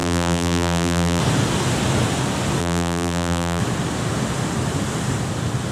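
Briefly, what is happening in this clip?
Sea surf breaking and washing over shoreline rocks.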